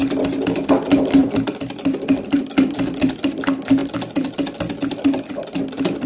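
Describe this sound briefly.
Wire whisk beating egg yolks and mustard in a glass bowl for mayonnaise: rapid, rhythmic clicking of the wires against the glass, kept up without a break.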